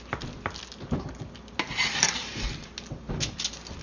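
Hands pressing and shaping macaroni and cheese on parchment paper in a metal sheet pan. The paper crinkles and the pan knocks lightly now and then, with a brief rustle about two seconds in.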